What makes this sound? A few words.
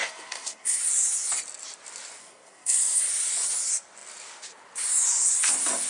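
spray can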